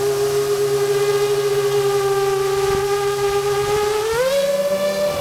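7-inch FPV quadcopter's motors and propellers whining in flight. The pitch dips slightly as the throttle eases, climbs about four and a half seconds in, then settles back.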